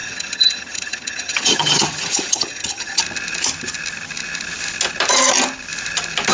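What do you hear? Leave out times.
Brother computerized embroidery machine.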